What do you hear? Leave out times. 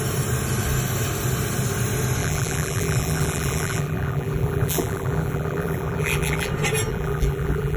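Automatic laser welding station at work.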